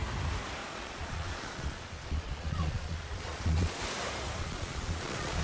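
North Sea surf washing onto the beach as a steady hiss that swells up about three and a half seconds in, with wind gusting on the microphone.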